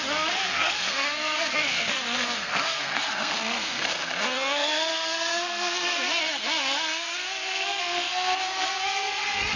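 Small nitro engines of 1/8-scale Associated SC8 short-course RC trucks revving, their pitch swooping up and down quickly with the throttle. From about halfway, one engine holds a long note that climbs slowly under steady throttle before backing off near the end.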